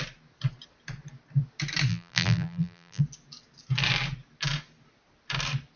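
Dice being gathered and clattering on a wooden table in a dozen irregular clicks and short rattles.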